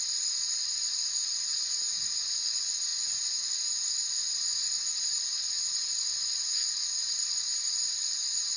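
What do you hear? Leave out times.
Steady white-noise hiss, brightest in the high treble.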